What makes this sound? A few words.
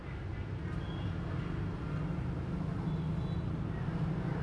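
engine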